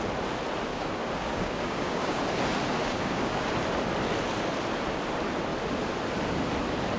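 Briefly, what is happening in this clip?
Steady rush of surf and breaking waves in choppy inlet water, with wind buffeting the microphone; the noise swells briefly now and then as waves break.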